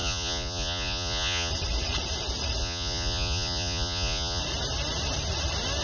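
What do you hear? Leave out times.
Fiber laser marking machine engraving metal.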